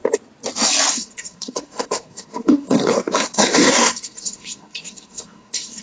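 A cardboard box being torn open by hand: two long rips, about half a second in and around two and a half seconds in, among scattered scrapes and clicks of the packaging.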